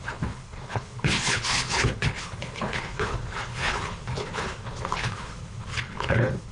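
Hands kneading soft yeast dough in a plastic bowl: irregular rubbing and squishing of dough against the plastic, with one louder thump near the end.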